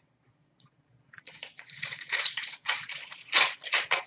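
Foil wrapper of a hockey card pack crinkling and tearing as it is opened, a dense run of rapid crackles starting about one and a half seconds in.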